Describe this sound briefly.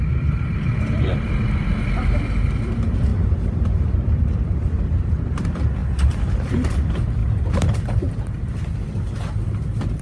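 Double-decker bus running along the road, heard from the upper deck: a steady low engine and road rumble.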